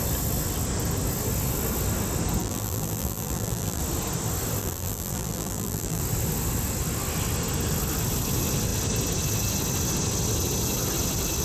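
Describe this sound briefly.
Mixed freight train's cars rolling across a stone arch bridge: a steady, continuous rumble of wheels on rail.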